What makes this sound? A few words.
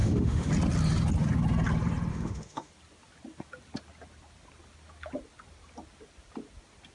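boat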